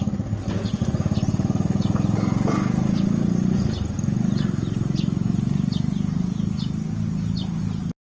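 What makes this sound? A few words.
outdoor ambience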